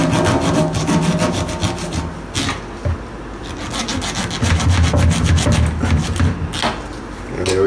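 Knife sawing back and forth through a flounder's skin as the fish is scored, a rapid rasping run of short strokes. About five seconds in come heavier low knocks among further strokes.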